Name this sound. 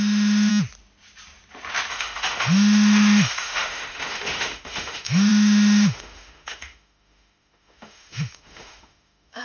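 buzzer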